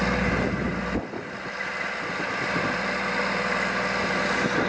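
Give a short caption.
1990 Champion 740A motor grader's Cummins L10 inline-six diesel engine running steadily as the grader moves.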